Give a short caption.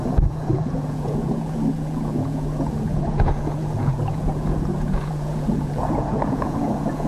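Muffled underwater noise picked up through a diving camera's housing.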